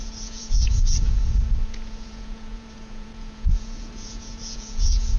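Pen stylus dabbing and scratching on a drawing tablet, laying down spatter-brush strokes in two short bouts about a second each, with a single sharp tap about three and a half seconds in. Faint.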